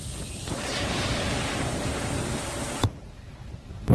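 Heavy monsoon rain falling as a steady hiss. About three seconds in, a sharp click cuts it off suddenly.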